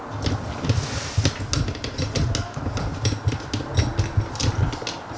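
Quick, irregular clicking and tapping of keys or buttons, like typing on a computer keyboard, over a low rumble.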